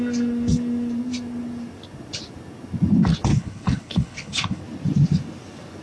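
A woman's steady, pitched yogic humming breath-out fades away about one and a half seconds in. A second later comes a cluster of sharp clicks and soft thumps from the camera or phone being handled and moved.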